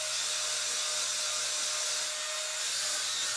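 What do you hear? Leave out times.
The SpaceGate Wall Climber RC car's built-in suction fan running steadily: a high, hissing whir with a faint steady hum under it. It is quite a bit of noise, the fan pulling air out from under the car to hold it onto the wall and ceiling.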